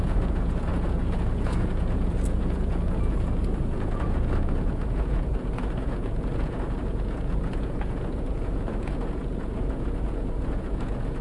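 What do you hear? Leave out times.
Steady low rumble of a nearby tornado-producing supercell, mixed with wind and light rain, with a couple of faint clicks.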